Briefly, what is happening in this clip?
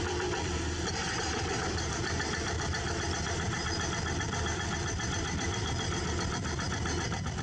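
Excavator diesel engines running under load while a hydraulic rock breaker hammers rapidly at the rock.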